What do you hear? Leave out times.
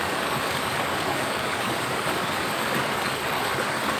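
Water of a small waterfall and river rushing steadily over rock: an even, unbroken wash.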